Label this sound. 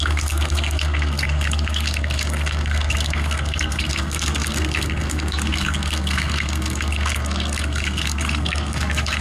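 trickling water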